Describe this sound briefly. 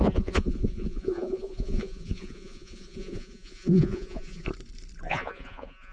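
Muffled underwater water noise against a submerged camera: a low gurgling rumble broken by about six loud, short rushes of water.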